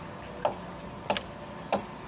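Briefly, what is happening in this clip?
A hatchet chopping into a log being hollowed out into a dugout canoe hull.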